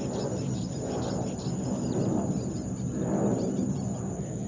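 Insects chirring in a steady high drone over a rough, uneven rustling noise that swells and fades.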